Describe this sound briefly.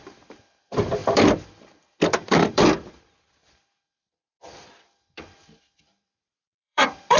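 A series of thunks and clunks, about six in all, as the swing-open tailgate and lift-up rear glass of a 1996 Buick Roadmaster Estate Wagon are worked and shut.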